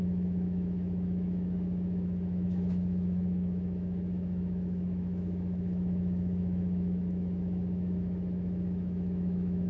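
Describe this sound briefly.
Fishing boat's engine running steadily: a loud, even, deep drone with a constant hum, and a few faint clicks over it.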